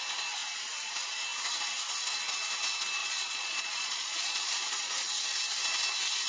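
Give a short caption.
Hot-air round brush (blow-dryer brush) running steadily as it dries and styles damp hair: a continuous rush of blown air with a faint steady high-pitched motor whine.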